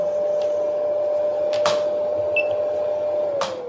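A small fan heater runs as a 250-watt load on a modified-sine-wave inverter, giving a steady whine that slides down in pitch near the end as the fan slows. A couple of sharp clicks and a brief high beep come as the multimeter is switched over.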